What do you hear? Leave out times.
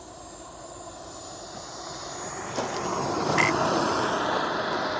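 Model jet turbine (KingTech K70 G4+) in an RC T-45 at low throttle on landing: a faint high whine slowly falling in pitch.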